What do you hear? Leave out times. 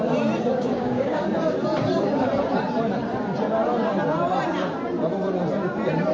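Overlapping chatter of many women talking at once around dining tables, steady throughout.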